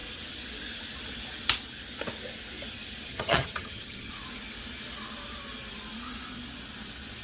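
Steady hiss of a kitchen tap running hot water, with three short knocks and scrapes as a metal ice cream scoop digs into a plastic tub of vanilla ice cream.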